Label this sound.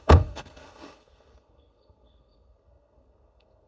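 thump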